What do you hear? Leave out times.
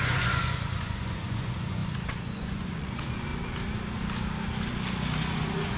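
Street traffic.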